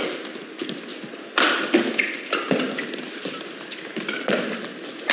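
Badminton rally: rackets striking a feather shuttlecock in a fast exchange, about six sharp hits at uneven intervals.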